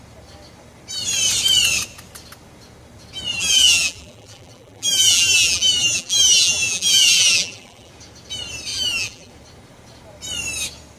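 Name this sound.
blue jay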